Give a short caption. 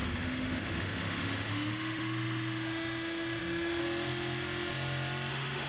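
Pickup truck engine at full throttle pulling a weight-transfer sled.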